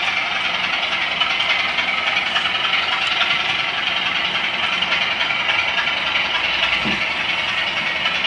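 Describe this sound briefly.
Model trains running on the layout's track: a steady, even rattle of small wheels and motors that holds throughout.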